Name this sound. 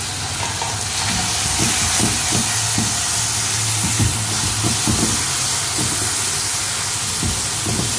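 frying food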